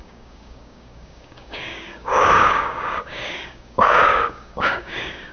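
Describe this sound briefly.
A woman breathing hard from exertion during a squatting side-bend exercise.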